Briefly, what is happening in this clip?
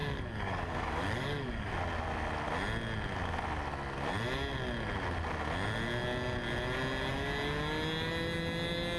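A model plane's two-stroke glow engine, heard close up from a camera under the plane.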